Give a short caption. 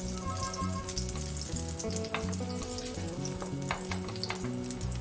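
Food sizzling and crackling in a hot frying pan, with a few sharp clicks.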